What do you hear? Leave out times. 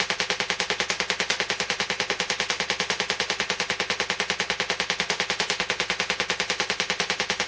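GU-81 vacuum-tube Tesla coil on a staccato driver, its spark discharge firing as a rapid, even stream of sharp cracks.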